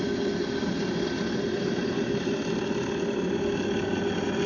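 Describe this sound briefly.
Wood lathe running with a steady hum while a gouge cuts the spinning wood, peeling off shavings.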